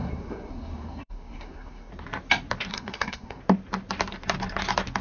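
A metal spoon stirring a milkshake in a tall glass, clinking against the glass in quick, irregular clicks from about two seconds in.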